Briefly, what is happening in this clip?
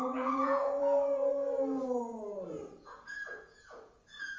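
Rottweiler howling: a falling howl.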